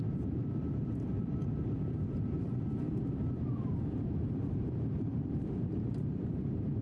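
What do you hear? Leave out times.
Steady cabin roar of an Airbus A350-900 climbing after takeoff: its Rolls-Royce Trent XWB engines and the rushing airflow heard from a window seat.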